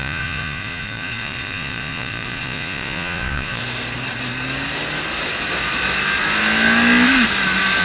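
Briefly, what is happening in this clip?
Onboard sound of a BMW K1200S's inline-four engine at speed, with wind rushing over the microphone. The engine note sinks as the bike slows for a corner.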